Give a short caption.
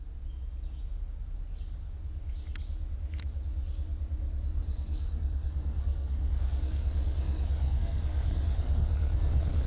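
Diesel locomotive, an EMD GP38-2W with its 16-cylinder two-stroke engine, running as the train goes by.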